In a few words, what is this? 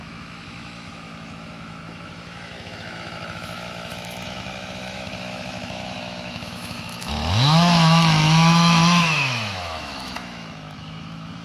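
chainsaw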